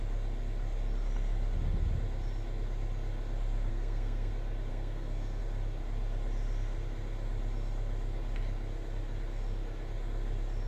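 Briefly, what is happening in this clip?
2004 Toyota Corolla's 1.8 L four-cylinder engine idling with a steady, even hum.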